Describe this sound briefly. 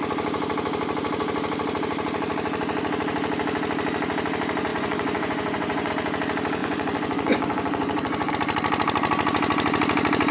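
Kirloskar single-cylinder diesel engine running steadily, driving an irrigation water pump, with water gushing from the discharge pipe.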